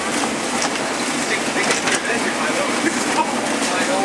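Class 142 Pacer diesel railbus running along the line, heard from inside the carriage: a steady rumble of running gear and engine, with occasional clicks of the wheels over rail joints.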